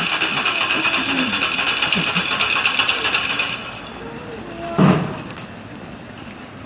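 A hand-swung wooden ratchet rattle (raganella) rattling fast and steadily, then stopping a little under four seconds in. About five seconds in comes one loud, deep thump.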